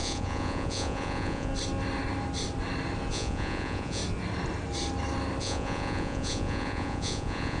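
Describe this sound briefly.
Kapalbhati breathing.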